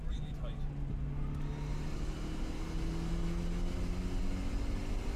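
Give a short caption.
Car engine and road noise heard from inside the cabin while driving a race circuit at speed.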